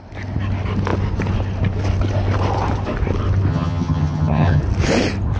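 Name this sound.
dog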